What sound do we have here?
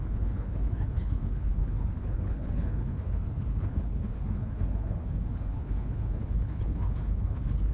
Soundscapes > Urban
City street with traffic and people passing by, traffic lights beep and people talking.
people, town, street, traffic